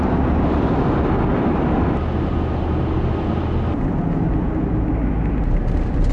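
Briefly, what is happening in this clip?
Cabin noise of a Land Rover Discovery 4 on the road: a steady rush of tyre, wind and engine noise.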